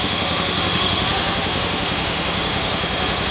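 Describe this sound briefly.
Large sawmill band saw driven by an engine through a belt, running with a steady rapid chugging.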